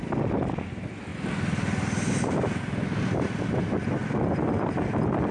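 Road noise from a moving vehicle on a city street: engine and traffic running underneath loud, gusty wind rushing over the microphone.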